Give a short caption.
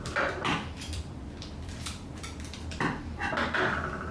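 Small packaging being handled and torn open by hand while a mystery-box collector pin is unwrapped.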